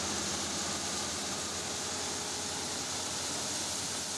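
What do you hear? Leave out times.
Maize sheller driven from a Ford 4610 tractor's PTO, running steadily while shelling corn cobs. It makes a constant mechanical din of drum, belts and the tractor's diesel engine, with a hiss of kernels and husks.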